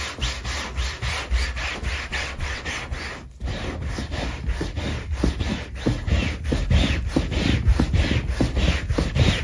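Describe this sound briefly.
A rubber-bristled upholstery brush scrubbed quickly back and forth over a suede-like microfiber sofa seat, a fast run of rasping strokes.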